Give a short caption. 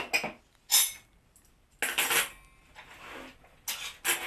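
Tableware clinking and clattering as a table is set: plastic cups, plates and a handful of metal spoons and forks put down in about five separate bursts.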